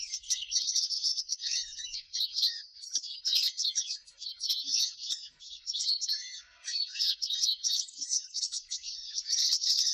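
Matari sunbird calls from a bird-lure (pikat) recording: a dense, continuous run of rapid high-pitched chirps and twitters. The chirping breaks off briefly about six seconds in.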